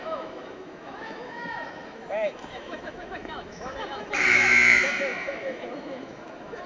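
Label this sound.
scoreboard horn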